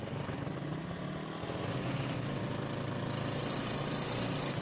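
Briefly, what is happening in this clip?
Small motorcycle engine running at riding speed, its pitch rising and falling as the throttle changes.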